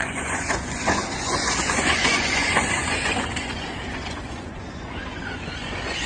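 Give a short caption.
Electric 1/8 short-course RC truck (Hobao Hyper SC8 on a 4S LiPo) driving on gravel.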